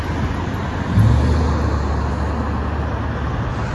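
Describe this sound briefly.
Road traffic.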